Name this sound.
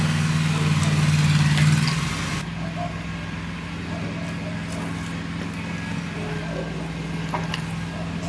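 soda fizz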